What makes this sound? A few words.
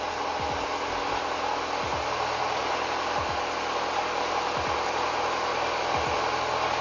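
car engine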